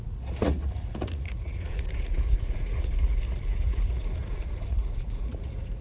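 Low wind rumble on the microphone, with a few clicks from the spinning reel about half a second in, then a thin, steady hiss as line pays out off the spool on a cast.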